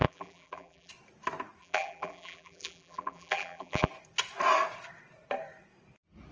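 A ladle mashing and stirring cooked split moong dal in a pressure cooker, knocking and scraping against the pot's sides and bottom in a run of irregular taps, some with a short metallic ring.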